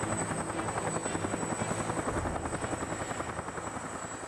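Agusta-Bell 212 helicopter running, its rotor beating in a rapid, even rhythm over a steady high whine. The sound fades out over the last two seconds.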